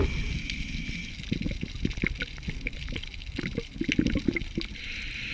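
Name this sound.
scuba regulator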